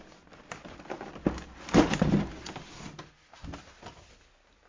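Large cardboard kit box handled on a wooden workbench and its lid lifted off: scraping and rustling of cardboard, with a dull knock about two seconds in.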